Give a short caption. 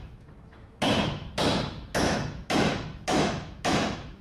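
Claw hammer toenailing a nail into an overhead wooden rafter brace.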